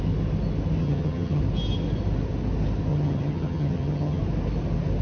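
Steady low outdoor rumble with no speech, with a brief faint high chirp about one and a half seconds in.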